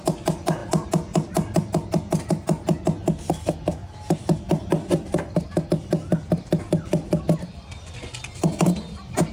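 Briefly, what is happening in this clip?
Rubber mallet tapping a large ceramic tile to bed it into mortar.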